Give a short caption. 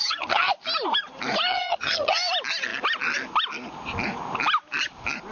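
Chihuahua baying at a piglet.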